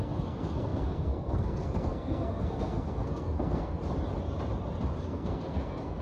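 Maxwell waltzer running at speed, heard from aboard a spinning car: a steady, loud rumble and clatter of the cars' wheels rolling round the undulating track.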